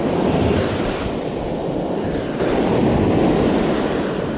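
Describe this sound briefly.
Small waves breaking and washing up a sandy beach.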